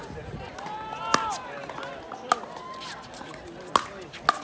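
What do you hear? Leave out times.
Pickleball rally.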